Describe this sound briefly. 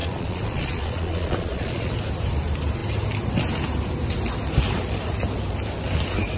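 Insects, crickets or cicadas, chirring in a steady, unbroken high-pitched drone, with a few faint clicks of handling over it.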